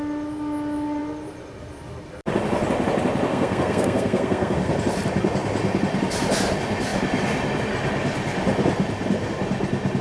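Train horn sounding once, a single steady note lasting about a second and a half. After a sudden cut, the train running at speed: a loud, steady rumble with wheels clattering over the rail joints.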